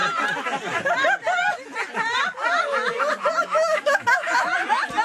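Several elderly Buddhist nuns laughing together, their voices overlapping, with some talk mixed in.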